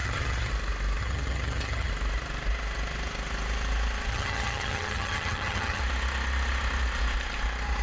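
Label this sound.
kart engine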